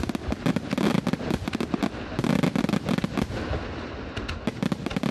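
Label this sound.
fireworks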